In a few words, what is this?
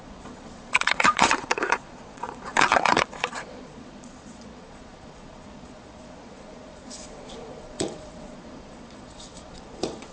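handling noise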